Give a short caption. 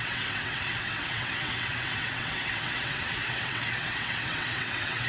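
TurboTorch brazing torch flame hissing steadily as it heats a steel-to-copper tube joint for brazing.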